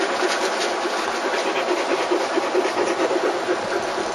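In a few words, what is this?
dog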